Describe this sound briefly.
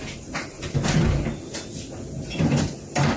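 Kitchen handling noises.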